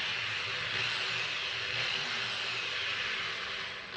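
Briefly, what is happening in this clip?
Black+Decker corded drill running under load as it bores into a cabinet door.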